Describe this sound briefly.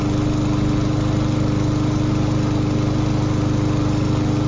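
Briggs & Stratton 550EX single-cylinder OHV lawn mower engine, pull-started.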